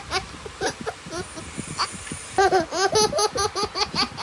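Laughter in quick, rhythmic 'ha-ha' pulses: it trails off in the first second or so and breaks out again in a second, stronger burst about halfway through.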